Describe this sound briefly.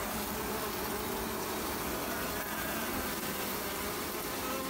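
Honeybees buzzing steadily on an open hive frame held close.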